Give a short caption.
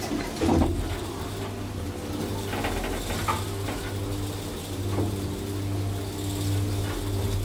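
1987 Valmet-OTIS hydraulic elevator in travel: a steady low hum throughout.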